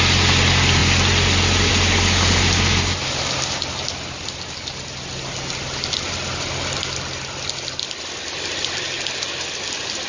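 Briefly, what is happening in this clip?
Heavy rain falling and splashing on a city street, a steady hiss throughout.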